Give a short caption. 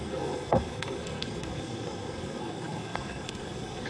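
Water lapping and sloshing against a small boat's hull, heard through a camera lying on the deck.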